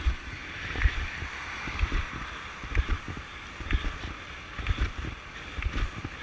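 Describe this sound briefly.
Wind buffeting the camera's microphone over the rolling of longboard wheels on the road.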